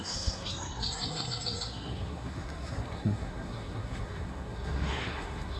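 A small songbird singing: a quick run of about six high chirps about a second in, over a steady low background hum of outdoor noise.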